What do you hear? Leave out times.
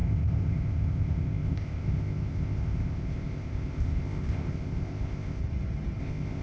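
Steady low rumble of engines and airflow inside the cabin of a Boeing 777-200ER airliner, with faint steady tones above it.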